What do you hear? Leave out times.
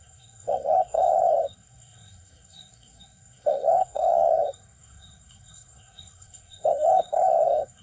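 Spotted dove cooing.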